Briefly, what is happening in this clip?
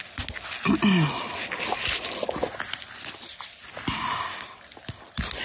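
Gloved hands digging and rummaging through loose garden soil to lift sweet potatoes.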